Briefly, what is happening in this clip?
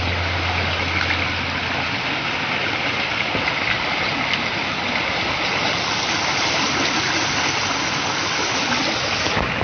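Fast-flowing river water rushing steadily, an even hiss of current.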